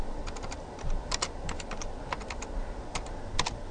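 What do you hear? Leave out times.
Computer keyboard keys clicking as a short search phrase is typed.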